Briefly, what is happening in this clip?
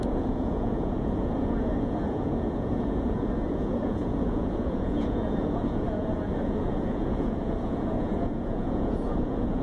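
Interior running noise of a CSR electric multiple unit at speed: a steady rumble of wheels on rail and traction equipment.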